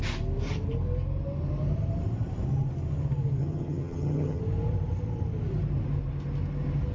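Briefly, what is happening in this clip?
Heard from inside the cabin, a MAZ-206.945 city bus pulls away and runs along: a steady low rumble with a whine that rises as it accelerates.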